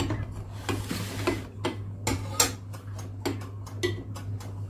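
Metal spoon stirring salt brine in a glass bowl, clinking irregularly against the glass to dissolve the salt, with a brief swish of the water about a second in.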